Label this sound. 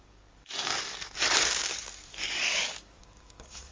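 rustling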